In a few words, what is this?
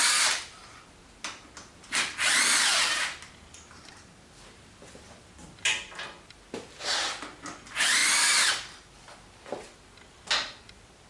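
power drill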